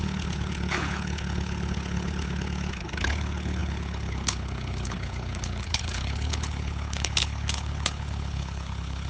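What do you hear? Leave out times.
1942 Allis-Chalmers Model C tractor's four-cylinder engine running steadily while towing a dead tree on a chain.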